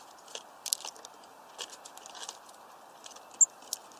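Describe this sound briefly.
Irregular sharp taps and clicks, some in quick runs, from a great tit pecking and hopping on a wooden-branch bird feeder, over a faint steady hiss.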